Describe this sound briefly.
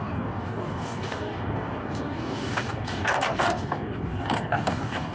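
Steady low rumble of a semi-truck's engine and road noise.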